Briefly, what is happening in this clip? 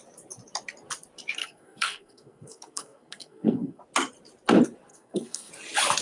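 Handling noise: irregular clicks, taps and rustling.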